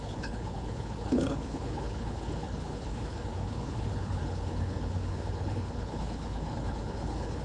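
A single sharp metallic clink about a second in, as metal knocks against a truck's undercarriage during repair work, over a steady low rumble of machinery.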